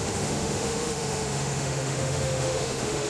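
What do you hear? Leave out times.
Motorboat engine pulling a tube at speed.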